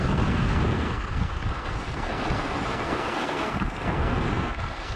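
Wind rushing over an action camera's microphone while skiing downhill, over the hiss of skis sliding on groomed snow.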